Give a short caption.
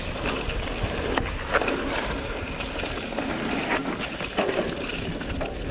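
Mountain bike riding fast over a dirt singletrack: tyres rolling on loose dirt and leaves, and the bike rattling and knocking over bumps.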